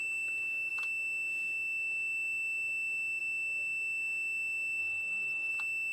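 Fluke 175 multimeter's continuity beeper giving one unbroken steady high-pitched tone, with its probes across the temperature controller's relay contacts: the relay output is stuck on, its contacts held closed. Two faint clicks come about half a second in and near the end.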